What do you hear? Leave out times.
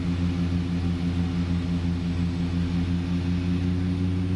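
Light high-wing aircraft's propeller engine running steadily, heard from inside the cabin.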